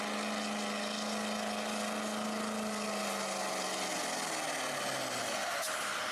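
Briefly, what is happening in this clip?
Diesel pulling truck's engine running hard at high, steady revs under load.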